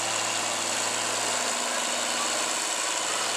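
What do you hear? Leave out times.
John Deere 4230's turbocharged six-cylinder diesel engine running hard under full load, pulling a weight-transfer sled. The engine note holds loud and steady, with only small shifts in pitch.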